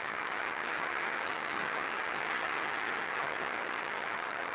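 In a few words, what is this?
applause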